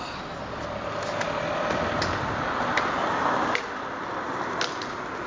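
Street ambience with a motor vehicle's engine running close by, growing louder until about three and a half seconds in and then dropping away abruptly, with scattered sharp clicks.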